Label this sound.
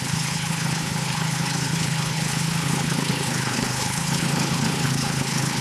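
tractor engine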